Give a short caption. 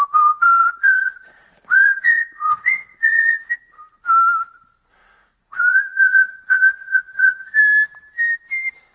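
A man whistling a slow, wandering tune in short phrases.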